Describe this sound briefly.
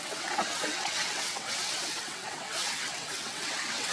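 Steady outdoor background hiss with scattered light clicks and rustles.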